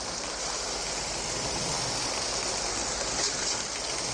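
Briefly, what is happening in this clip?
McKillan's garden-hose foam gun spraying soapy water through its open, non-adjustable nozzle onto a car's side panel.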